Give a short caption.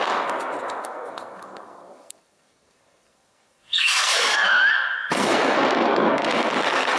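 Two 18 mm firework rockets launch one after the other, each with a whistling rush from its perchlorate–sodium salicylate whistle-fuel motor.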